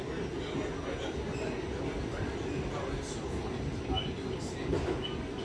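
Steady low rumble of an R68 subway car running at speed, heard from inside the car: wheels on rail and traction motors. A few brief high squeaks come in the second half.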